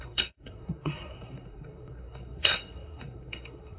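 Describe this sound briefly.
Metal fork clinking and scraping against a glass food container while picking up noodles, with a few sharp clinks.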